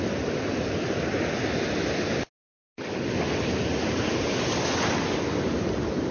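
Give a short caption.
Steady rush of surf breaking and washing up the beach, mixed with wind on the microphone.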